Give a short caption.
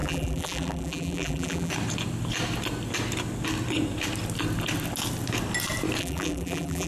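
A person biting and chewing dosa close to the microphone, with wet mouth smacks and many small crisp clicks throughout.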